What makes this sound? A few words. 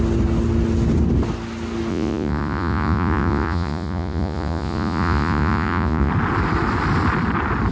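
boat engine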